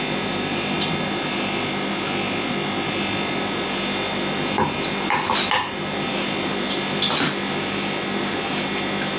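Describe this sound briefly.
Food being plated by hand on a ceramic plate: a few scattered light clicks and taps, over a steady background hum with several fixed tones.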